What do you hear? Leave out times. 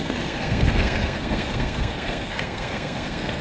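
Mountain bike rolling slowly over a gravel lot: tyre crunch and wind on the microphone.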